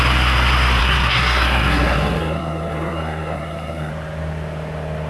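Engine noise from a vehicle: a loud low rumble that falls away about two seconds in, leaving a quieter steady hum.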